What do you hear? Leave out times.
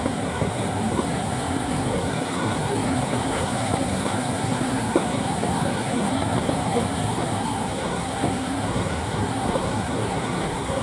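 Steady rush of sea surf and wind on the microphone, mixed with the running engines of motorised outrigger fishing boats coming in toward shore.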